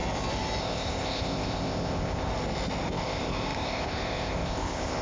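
Locomotive rolling slowly past at close range, a steady low drone with no change in level.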